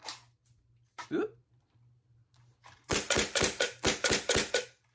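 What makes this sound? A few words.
Nerf blaster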